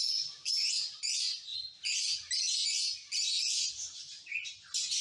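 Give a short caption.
A colony of zebra finches calling together: a dense, unbroken chatter of many short, high calls overlapping one another.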